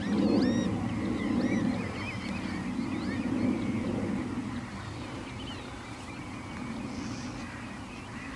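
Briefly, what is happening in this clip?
Birds calling outdoors: small birds chirp throughout.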